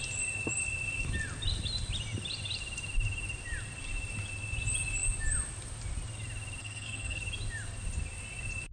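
Outdoor insect and bird ambience: a steady high insect whine and a fast, buzzy trill repeating in long runs, with short falling bird calls and high chirps over a low rumble. About eight and a half seconds in it cuts abruptly to a quieter ambience without the rumble.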